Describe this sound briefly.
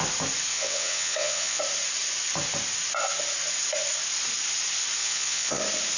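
Food sizzling steadily in a frying pan while a utensil stirs it, knocking against the pan at irregular moments.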